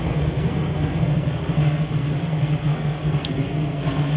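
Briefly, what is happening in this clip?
Linear-motor subway train running through a tunnel, heard from the front car.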